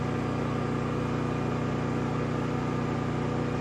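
Generator engine running steadily, an even drone with no change in speed.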